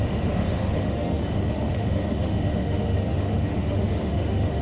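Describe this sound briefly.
Mercedes-Benz OM407 straight-six diesel of a 1985 Mercedes-Benz O305 city bus running steadily, heard from inside the bus, with a deep hum and no change in pitch.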